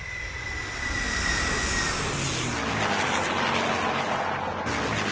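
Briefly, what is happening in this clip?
Airplane engine noise building up and holding loud.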